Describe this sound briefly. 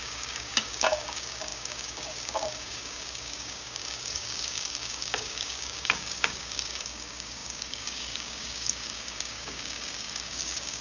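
A metal spoon stirring and scraping a vegetable mixture in a stainless steel bowl, in scattered clinks and clicks.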